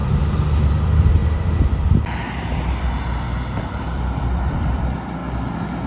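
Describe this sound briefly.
Diesel engine of a livestock truck and trailer pulling away and accelerating through the gears. Its pitch climbs and drops back at each of several gear changes, and it is loudest as the rig drives close past.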